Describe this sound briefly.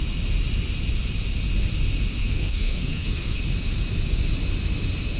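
Steady high-pitched chorus of insects.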